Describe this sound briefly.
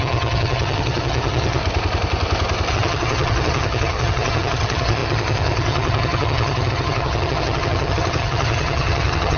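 Honda FourTrax 250X quad's air-cooled single-cylinder four-stroke engine idling steadily, its firing pulses rapid and even.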